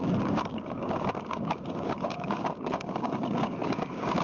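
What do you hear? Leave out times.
Wind buffeting a bike-mounted action camera's microphone as a mountain bike rides along a dirt trail, with the tyres rolling and rattling over the rough ground in an uneven, loud rush.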